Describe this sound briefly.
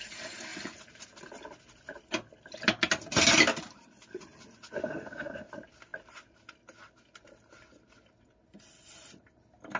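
A few knocks and clunks.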